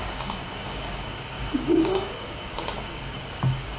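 A few faint, scattered computer mouse clicks and light desk taps over near-silent room tone.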